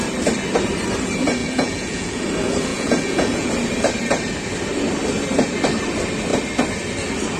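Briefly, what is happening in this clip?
Express train sleeper coaches rolling past close by, wheels clattering over the rail joints in a steady rhythm over a continuous rumble.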